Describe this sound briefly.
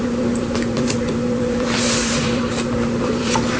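A page of an album photobook turned by hand.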